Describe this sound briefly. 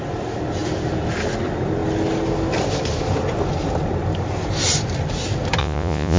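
Car interior.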